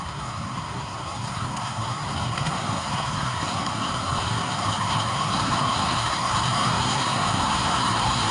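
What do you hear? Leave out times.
A vehicle travelling along a rough gravel lane.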